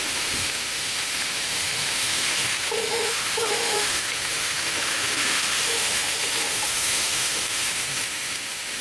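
Diced carrots, potatoes and onions sizzling in a hot cast-iron Dutch oven as they sauté, with a wooden spoon stirring and scraping through them. The hiss is steady throughout.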